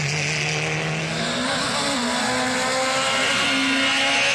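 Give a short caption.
Rally car engines under hard acceleration as the cars pass one after another, the pitch climbing and dropping sharply several times.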